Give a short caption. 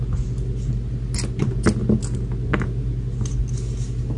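Small metal-on-metal clicks and ticks from handling the American Lock 1105 padlock's removed brass lock cylinder and a thin metal tool during disassembly, about seven sharp clicks spread out over a low steady hum.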